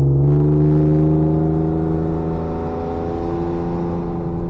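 2003 Ford Explorer Sport Trac's 4.0 L V6 pulling hard under acceleration, heard from inside the cab, through a full aftermarket exhaust of short-tube headers, an X-pipe and a Magnaflow Race Series muffler. The engine note jumps up at the start and stays loud and fairly steady.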